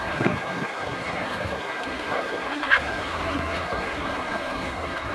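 Shallow river current rushing steadily and splashing around people wading as a cast net is gathered in by hand. A short high-pitched sound stands out about two and a half seconds in.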